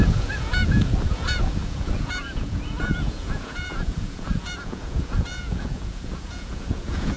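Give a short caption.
A flock of geese honking, many short calls overlapping and growing busier.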